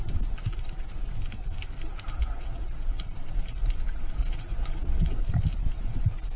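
Underwater sound picked up through a camera's waterproof housing on a speargun: low dull thumps of water moving against the housing, with scattered sharp clicks and crackles.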